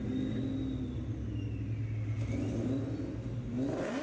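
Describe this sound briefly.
A Mustang's engine running and being revved in repeated rises and falls.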